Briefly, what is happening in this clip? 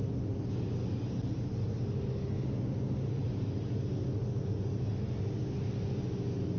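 Automotive paint spray gun hissing as compressed air atomises the paint, over the steady hum of the spray booth's fans.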